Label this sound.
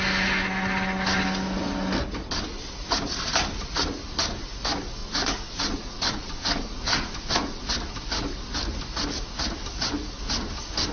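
machine hum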